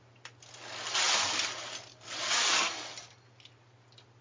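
Knitting-machine carriage pushed across the needle beds and back, knitting two rows: two loud swells of sliding, rattling noise about a second long each, the second just after the first.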